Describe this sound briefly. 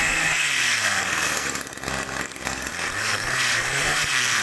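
Maruyama 32 cc two-stroke brush cutter engine revved on its squeeze throttle.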